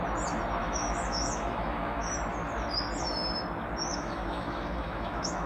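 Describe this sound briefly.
A mix of small songbirds chirping and calling, with many short high calls overlapping, over a steady background rush.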